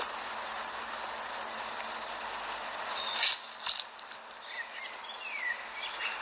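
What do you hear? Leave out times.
Small birds chirping over a steady outdoor background hiss.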